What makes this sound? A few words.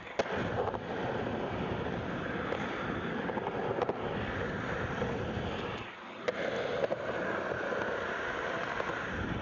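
skateboard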